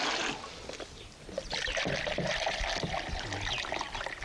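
Water poured from a one-litre jug onto straw in a mixing basin, splashing and rustling. A first gush near the start, then a longer run of uneven splashes from about two seconds in.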